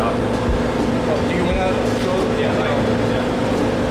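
Steady mechanical hum of building ventilation, with brief, indistinct talk over it.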